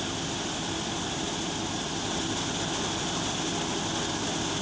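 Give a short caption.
Tractor-driven Mayur thresher running steadily while threshing moong (green gram).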